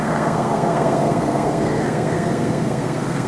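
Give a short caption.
Distant MLW (Alco-design) diesel-electric locomotive working a heavy oil-tank train.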